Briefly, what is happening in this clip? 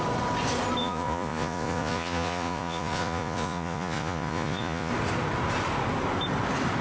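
Škoda 14TrSF electric trolleybus taking a sharp turn and pulling away, its steady electric whine slowly fading under street traffic noise.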